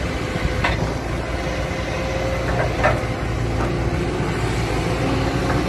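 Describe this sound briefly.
Kobelco hydraulic excavator's diesel engine running steadily as it tracks over a dirt mound, with a steady whine. A few sharp knocks.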